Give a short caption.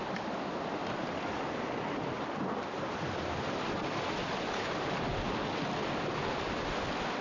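Steady rushing of shallow creek water around a kayak, mixed with wind on the microphone, with a couple of faint clicks.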